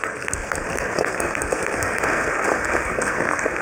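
Audience applause, with one person's hand claps close to the microphone standing out sharply at about four a second for the first two seconds; the applause dies away near the end.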